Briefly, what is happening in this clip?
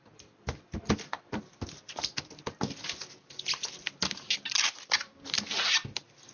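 Bubble wrap crinkling and rustling in irregular bursts as it is cut with scissors and wrapped around a small box.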